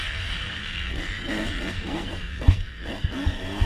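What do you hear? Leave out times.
149cc two-stroke Suzuki RM motocross bike engine revving up and down as it is ridden through turns, heard from a helmet-mounted camera with wind buffeting the microphone.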